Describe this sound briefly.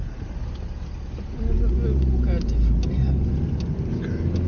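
Car interior noise while driving: a steady low engine and road rumble inside the cabin.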